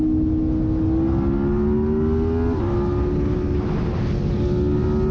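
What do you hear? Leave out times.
Sport motorcycle engine and exhaust heard from onboard as the bike accelerates along the highway.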